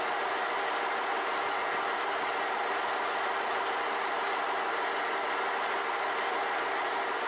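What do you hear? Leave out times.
KiHa 40 diesel railcar idling at a standstill, its underfloor diesel engine running at a steady, even pitch.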